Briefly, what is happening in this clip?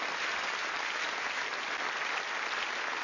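Concert audience applauding steadily.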